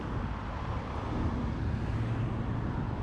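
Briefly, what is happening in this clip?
Street traffic: the continuous engine rumble and tyre noise of passing road vehicles.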